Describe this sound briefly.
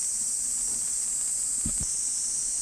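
Steady high-pitched chorus of insects, broken by a few short clicks where the background level shifts.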